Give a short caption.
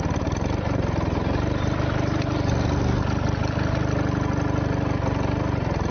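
Steady engine-like running of a miniature model engine driving a small belt-driven seed oil press.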